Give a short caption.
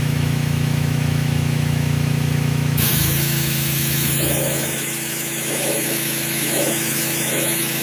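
A pressure washer's motor hums steadily.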